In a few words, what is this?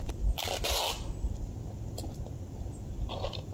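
duct tape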